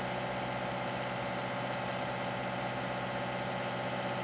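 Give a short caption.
Bobcat S250 skid steer's diesel engine running steadily while the loader arms lift the bucket.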